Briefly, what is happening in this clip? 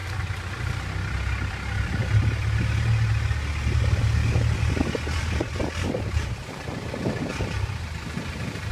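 Long-tail boat engine running steadily under way, with water noise.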